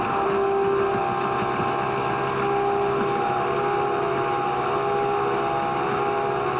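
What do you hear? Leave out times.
Diesel railcar running.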